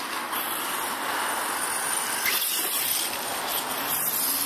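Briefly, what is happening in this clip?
Electric radio-controlled monster truck driving, its motor and gear drive whining with a squeal, over a loud rushing hiss.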